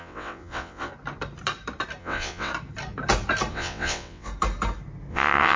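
Wire whisk clicking and scraping against the sides of a stainless-steel saucepan as it stirs dry sugar and cornflour, a quick irregular run of light ticks. A louder clatter comes near the end.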